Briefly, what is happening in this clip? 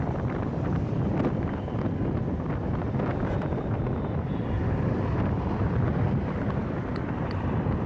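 Wind buffeting the microphone of a phone held on a moving motorcycle at road speed, a loud, steady rushing with vehicle and road noise under it.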